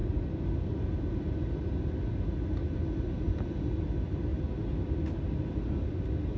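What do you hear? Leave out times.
Airliner cabin noise during the descent: a steady low rumble of engines and airflow, with a few faint steady tones above it.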